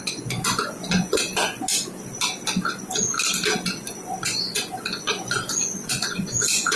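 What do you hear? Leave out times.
A plastic spoon stirring salt into water in a glass tumbler, clicking and tapping against the glass in a quick, irregular run of light clicks, as the salt is worked in to dissolve.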